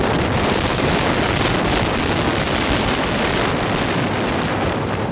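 Loud, steady wind rushing over the microphone of a motorcycle rider at highway speed, with road noise beneath.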